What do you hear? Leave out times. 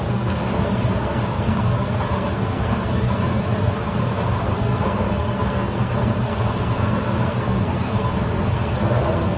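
Kitchen range hood fan running steadily with a low hum, over shrimp frying in a stainless steel pan and being stirred with chopsticks.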